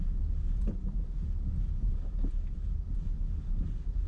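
Wind buffeting the microphone, a loud, fluctuating low rumble mixed with the sound of the BMW X5 moving on the dirt course. There are a couple of faint knocks, about one second and two and a half seconds in.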